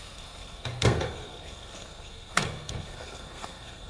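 Two short knocks about a second and a half apart as plates are set down on a large aluminium pot lid, over a faint steady high insect drone.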